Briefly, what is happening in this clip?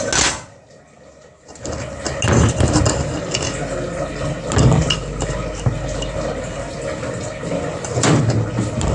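Cutlery and dishes clinking and knocking as a spoon is fetched.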